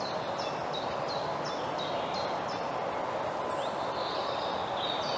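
Woodland ambience: a songbird repeating short, high notes that step down in pitch, about three a second, with a longer trill about four seconds in, over a steady rushing background.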